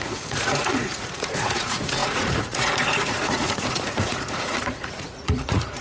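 Horse walking, its hooves knocking irregularly on the dirt track. A single heavier knock stands out about five and a half seconds in.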